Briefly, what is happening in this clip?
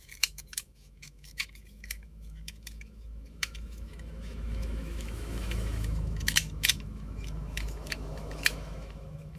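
Plastic clicks and snaps of a transforming toy robot's parts being folded and locked into place as it is turned into a tracked excavator.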